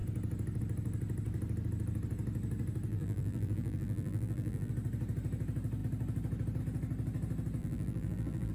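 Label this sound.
motorcycle engine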